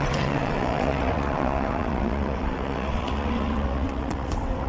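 Steady street background noise with a low rumble, and a few faint clicks about a second in and again near the end.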